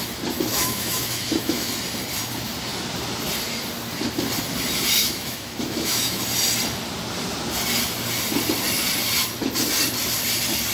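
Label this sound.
train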